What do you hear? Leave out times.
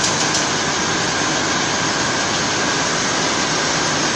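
Gauze drying machine running: a steady, even mechanical whir with a faint hum, and occasional faint clicks.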